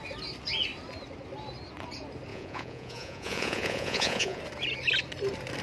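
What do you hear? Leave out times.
Budgerigars chirping briefly and fluttering their wings while being moved into a wire aviary.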